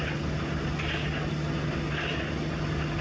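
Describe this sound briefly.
2015 Watson 1100 short-mast foundation drill rig drilling into hard limestone.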